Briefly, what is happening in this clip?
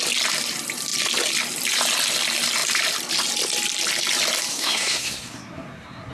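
A jet of water from a garden hose pouring and splashing into a shallow inflatable pool and onto a child lying in it, a steady rushing splash.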